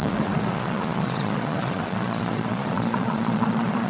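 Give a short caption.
City traffic ambience.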